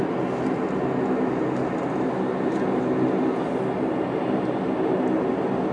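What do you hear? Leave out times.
Cabin noise of a Bombardier Dash 8 Q400 from a seat beside the propeller: the Pratt & Whitney PW150A turboprop running steadily at taxi power, a steady drone with several low humming tones.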